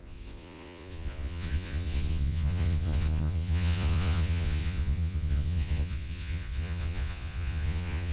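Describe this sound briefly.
Mountain bike descending a bike-park trail: wind buffeting the action-camera microphone, with tyres rolling over dirt and wooden boardwalk planks and the bike rattling over bumps.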